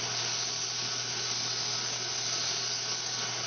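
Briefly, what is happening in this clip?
Belt grinder running steadily while small metal spacer slugs are pressed against the abrasive belt to grind off the bandsaw burr.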